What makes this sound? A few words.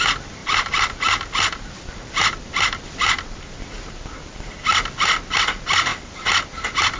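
airsoft gun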